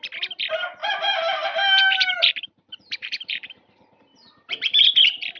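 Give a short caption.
A caged opior songbird singing in about ten separate bursts with short pauses between them.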